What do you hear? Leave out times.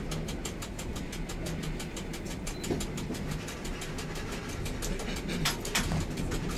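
Train running slowly over station trackwork, heard from on board.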